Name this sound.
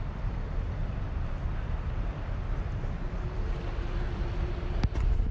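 rumble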